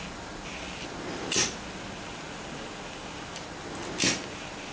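Pocket lighter struck twice: two sharp clicks about two and a half seconds apart, over a faint room hush.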